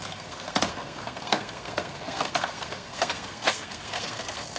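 Irregular knocks and taps on a bamboo fishing platform, about eight sharp ones spread unevenly over a few seconds, over a steady outdoor background hiss.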